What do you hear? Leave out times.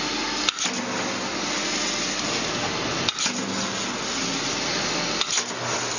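Automatic sink-welding machine at work on a stainless steel sink and countertop: a steady hiss and hum.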